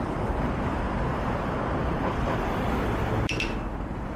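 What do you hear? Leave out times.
City street traffic noise, steady with a low rumble, heard while walking along a roadside sidewalk.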